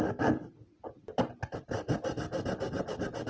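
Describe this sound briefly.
A thin metal blade sawing through the neck of a plastic PET bottle, just under the collar, in sped-up footage: rapid back-and-forth scraping strokes. The strokes come in four bursts, with short pauses of scattered scrapes between them.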